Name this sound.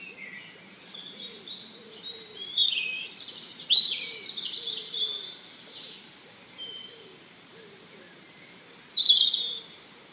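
birds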